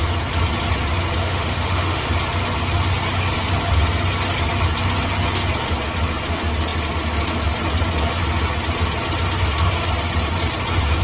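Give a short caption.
Morris Minor 1000's BMC A-series four-cylinder engine idling steadily, heard close up at the open radiator filler neck while the freshly added coolant circulates.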